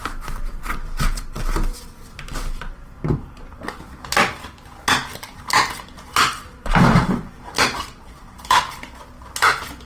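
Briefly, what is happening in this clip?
A sealed metal tin box of hockey cards being opened by hand: the tin and its lid clacking and knocking, wrapping tearing and crinkling, and cards being handled, in a string of short, sharp clicks and rustles.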